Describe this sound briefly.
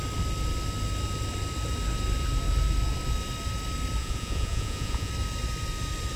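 Steady low rumble of a boat's engine and hull, with a high motor whine from an electric fishing reel winding line in. The whine's pitch dips briefly a few times, as the reel slows under load.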